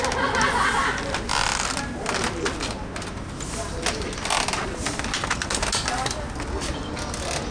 Roma, IT, Testaccio - Climbing the Big Bambú structure
Climbing the Big Bambú structure by Doug + Mike Starn @ MACRO Testaccio - TASCAM DR-2d, internal mics
Roma, Italy, 20 November